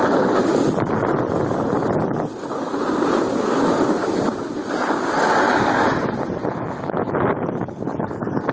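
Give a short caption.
Wind rushing over the microphone of a camera carried by a downhill skier, mixed with the scrape and hiss of skis on packed snow.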